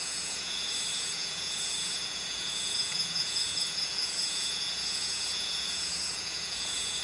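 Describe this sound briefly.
A chorus of night insects trilling steadily at several high pitches, some in rapid pulses.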